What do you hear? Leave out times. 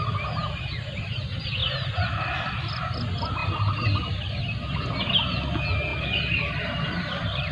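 Rural village birdsong: many small birds chirping throughout.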